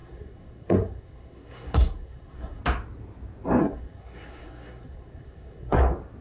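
Knocks and clatter of containers being handled on kitchen cupboard shelves: about five sharp knocks roughly a second apart, the loudest near the end.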